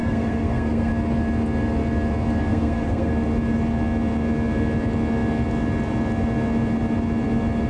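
Airbus A320's IAE V2527-A5 turbofan engines heard from inside the cabin during the climb after takeoff: a steady drone with a constant low hum and a thin high whine.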